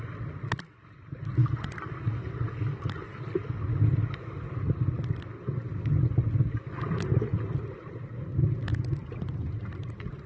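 Muffled underwater water noise heard through a submerged camera: a low rumble that swells and fades about once a second as the swimmer moves, with scattered sharp clicks. It drops away briefly about half a second in and again near the end.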